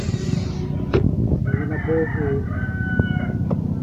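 A rooster crowing once in the background, a call of nearly two seconds starting about halfway through, over a few sharp knocks of a machete blade chopping into a coconut palm trunk.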